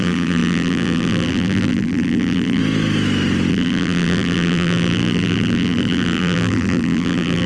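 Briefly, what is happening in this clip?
Adventure motorcycle engine pulling at low speed through deep snow.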